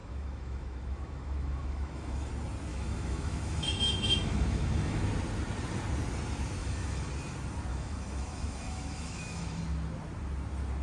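Road traffic rumbling steadily, with a short high-pitched horn toot about three and a half seconds in.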